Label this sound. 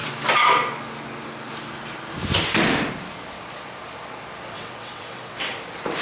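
door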